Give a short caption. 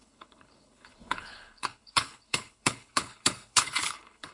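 Metal parts of a dismantled hand-held circular saw clicking and knocking as it is handled on a workbench.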